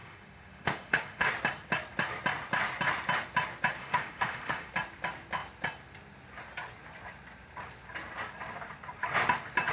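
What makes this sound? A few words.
hydraulic breaker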